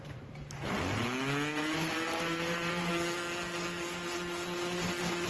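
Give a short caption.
Electric sander wet-sanding a steel tomahawk head with 1200-grit paper.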